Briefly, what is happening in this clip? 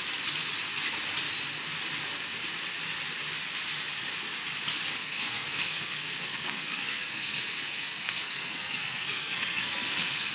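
Automatic drinking-straw counting and wrapping machines running.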